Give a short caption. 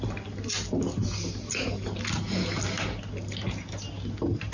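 Close-up eating sounds: boiled lobster and prawn shells being cracked and peeled by hand, with chewing and sucking. Irregular small clicks and snaps run over a low steady hum.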